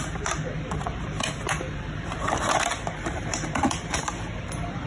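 Irregular plastic clicks and taps from hands handling a nitro RC buggy's polycarbonate body shell and chassis, with a busy cluster of clicks near the middle and several more near the end, over a faint steady hum.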